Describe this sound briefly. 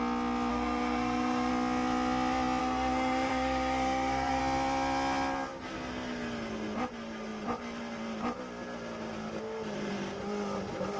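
Ginetta G16 sports racer's engine, heard from the open cockpit, pulling hard at full throttle and climbing in pitch through the gears, with about four quick upshifts.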